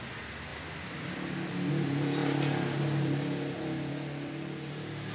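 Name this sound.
vehicle engine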